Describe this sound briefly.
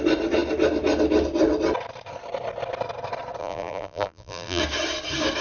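A metal scraper grinding flaky rust off a rusty machete blade.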